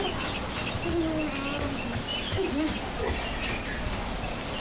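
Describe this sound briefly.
Birds chirping in rural surroundings.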